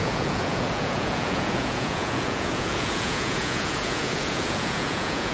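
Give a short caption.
Waterfall close up, water crashing down over rocks in a loud, steady rush.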